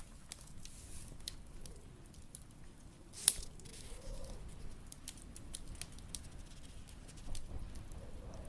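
Fireplace log fire crackling with scattered sharp pops, over the low rumble of storm wind with a faint howl that rises and falls in pitch.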